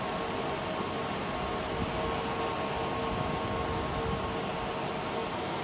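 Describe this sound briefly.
Cooling fans of a bench full of running variable-frequency drives whirring steadily, with a few steady tones held in the noise.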